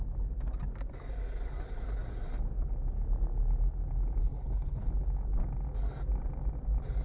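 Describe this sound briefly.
Car driving slowly over a rough, broken lane, heard from inside the cabin: a steady low road and engine rumble with frequent short knocks and rattles as the wheels hit bumps and potholes.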